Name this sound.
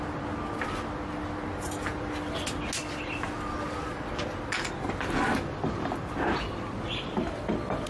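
clamp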